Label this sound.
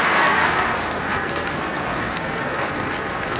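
crowd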